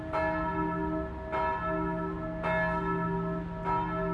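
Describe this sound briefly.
Church bells swinging in a steel bell frame and ringing.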